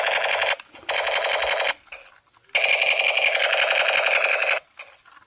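Battery-operated blue toy machine gun firing with its muzzle spinning: a rapid buzzing rattle in three bursts, two short ones and then one of about two seconds, each starting and stopping abruptly.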